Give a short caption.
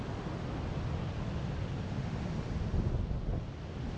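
Wind buffeting a helmet-mounted action camera's microphone in wingsuit flight: a deep, steady rush of air.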